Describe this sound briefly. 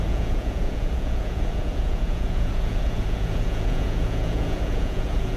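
Motorcycle engine running steadily on the move.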